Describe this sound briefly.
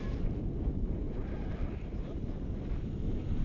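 Rushing airflow buffeting the camera microphone during a tandem paraglider flight, swelling and fading in gusts.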